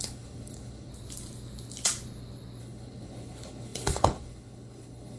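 Hands handling a cardboard Microsoft Surface Book retail box: scattered light taps and a sharp click about two seconds in, then a louder short cluster of knocks and rubbing about four seconds in as the close-fitting lid is slid off the base.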